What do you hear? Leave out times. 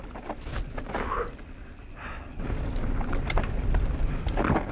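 YT Jeffsy 29-inch full-suspension mountain bike riding fast down a dirt trail: tyres rolling over dirt and roots, with constant clattering and rattling from the bike.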